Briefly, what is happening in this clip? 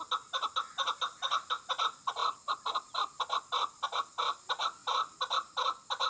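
Chukar partridge calling.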